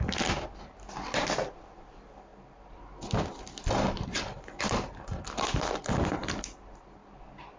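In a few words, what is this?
plastic bag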